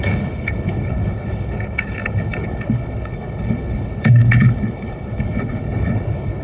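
Hands handling a reptile terrarium and a round dial thermometer-hygrometer gauge: scattered light clicks and taps, with one louder knock a little past four seconds in as the gauge is set against the enclosure.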